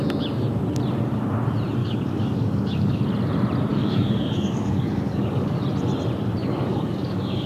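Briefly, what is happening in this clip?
Boeing 747-400 with its four turbofan engines passing high overhead at cruise altitude: a steady, distant low rumble.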